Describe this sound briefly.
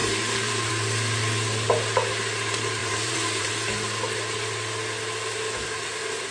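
Ginger-garlic paste sizzling in hot oil in a stainless steel saucepan while a wooden spatula stirs it.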